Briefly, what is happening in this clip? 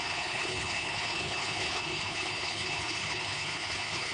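Boeing 747-400's four Rolls-Royce RB211 turbofans at low taxi power, a steady jet whine over a broad rush of engine noise as the airliner rolls slowly past.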